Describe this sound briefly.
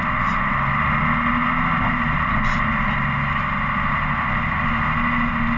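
Dodge Cummins pickup's turbo-diesel inline-six running steadily under way, with road noise from the tyres on the snowy road.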